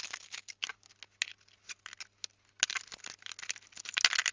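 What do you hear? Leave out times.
Hands handling plastic wiring cable and a connector inside an outboard motor's engine compartment: bursts of crinkling, rustling and clicking of plastic.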